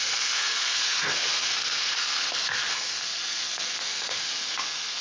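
A chili and vegetable stir-fry sizzling as it is tossed in a large wok, a steady hiss with scattered sharp clicks.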